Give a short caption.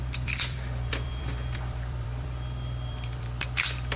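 Hand-operated wire strippers snapping shut as they strip insulation off the ends of black antenna radial wires.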